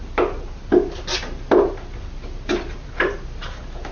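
A hand tool knocking at the metal guard on an old cedar plank canoe as it is worked off: a string of short, sharp knocks, roughly two a second and unevenly spaced.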